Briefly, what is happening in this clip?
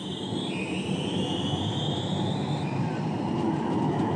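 Alstom Citadis electric tram pulling away from a stop.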